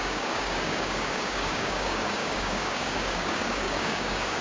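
Shallow creek water rushing steadily over rocks, an even unbroken wash of noise.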